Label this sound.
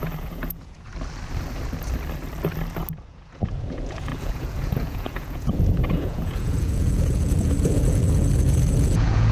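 outboard motor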